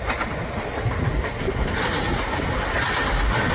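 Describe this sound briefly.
LMS Black Five steam locomotive 45407 working past with its train: rapid exhaust chuffs over the clatter and rumble of wheels on rail, growing louder as it draws near and passes close by.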